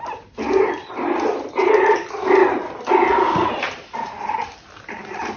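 Puppies growling in play, a string of about seven short, high-pitched growls.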